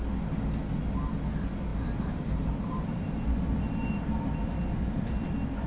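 Diesel engines of heavy log-handling machinery, a log loader and a wheel loader with a log grapple, running with a steady low rumble. A faint high beeping repeats through the second half.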